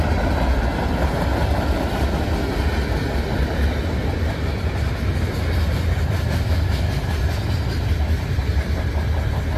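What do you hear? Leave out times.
Freight cars of a passing train rolling by: a steady noise of steel wheels running on rail, strongest in the low end, with faint wheel clicking throughout.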